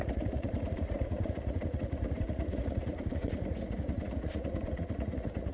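Dirt bike engine idling steadily, with one sharp click a little over halfway through.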